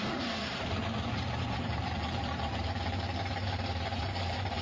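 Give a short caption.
Drag-race Camaro engines running loud at the strip, holding a steady note for a long stretch and revving up and down.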